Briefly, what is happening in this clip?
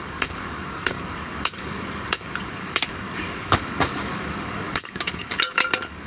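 Hatchet splitting kindling on a wooden chopping block.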